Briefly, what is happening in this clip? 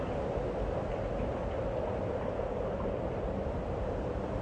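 Aerial cable car in motion, heard from inside the cabin: a steady rumbling noise with no change in pitch or level.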